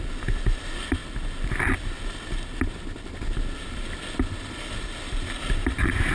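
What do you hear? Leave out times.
Edges scraping and hissing over packed snow as a rider descends a ski run.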